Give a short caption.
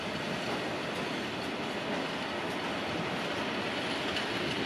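A long freight train of tank-container flats and covered steel-coil wagons rolling past, a continuous rumble of wagon wheels on rail with scattered clicks.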